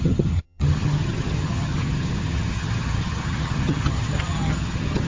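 Voices for the first moment, cut off by a brief dropout, then steady outdoor street-market background noise: a low rumble with a few faint clicks and faint distant voices.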